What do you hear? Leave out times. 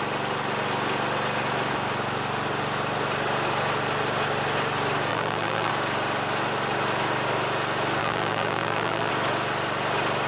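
Kohler Magnum 16 horsepower engine of a Wheel Horse 416-8 garden tractor running steadily, just after a cold start that took a long time of cranking.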